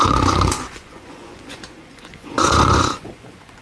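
A person reading aloud imitates snoring: two short snores about two and a half seconds apart.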